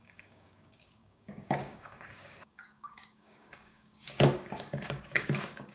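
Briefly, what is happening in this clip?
Hand kneading a stiff flour dough in a bowl.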